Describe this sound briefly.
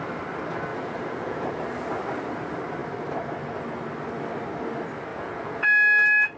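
Electric train running along the track, heard from inside the driver's cab, a steady rumble with faint wheel clicks.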